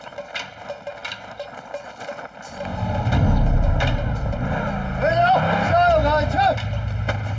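Off-road side-by-side utility vehicle's engine rising loud about two and a half seconds in as it drives through on gravel, then running on steadily. Voices call out over it midway.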